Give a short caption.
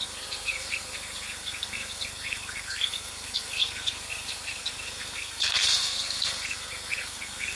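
Small birds chirping and calling, many short high chirps over a faint steady background hiss.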